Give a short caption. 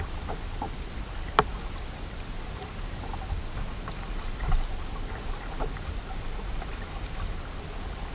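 Kayak being paddled: soft paddle splashes and drips.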